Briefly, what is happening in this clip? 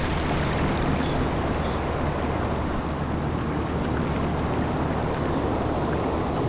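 Elbe river water rushing and surging back against the groyne bank after being drawn away, with a steady low hum underneath.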